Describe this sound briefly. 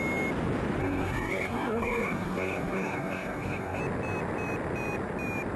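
Paragliding variometer beeping steadily, its pitch drifting up and down as the climb rate changes, over steady wind rush on the microphone in flight.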